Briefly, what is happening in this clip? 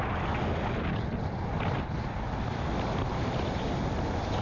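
Wind buffeting the microphone of a GoPro on a moving car, over the steady road and tyre noise of the car driving along a street.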